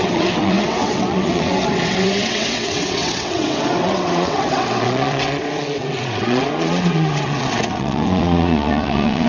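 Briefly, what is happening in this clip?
Two drift cars in a tandem run.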